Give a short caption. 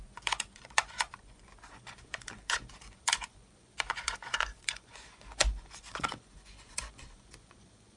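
Sony WM-EX900 cassette Walkman being handled: an irregular string of small clicks and taps as the headphone plug is pushed into its jack and its side control buttons are pressed.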